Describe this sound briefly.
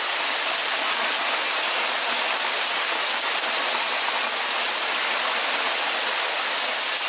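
Steady rain falling: an even hiss of many drops with no change in strength.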